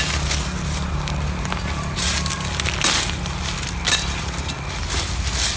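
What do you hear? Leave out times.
A machete chopping at a thin woody stem.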